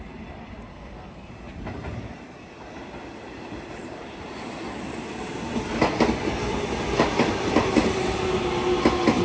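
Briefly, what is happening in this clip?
Electric train pulling into a station platform: the wheels click over rail joints as it comes in, and its motor whine falls in pitch as it brakes.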